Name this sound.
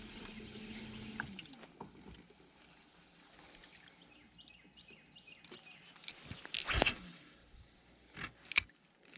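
trolling motor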